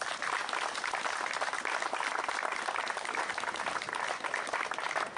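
An audience applauding, steady clapping from many hands.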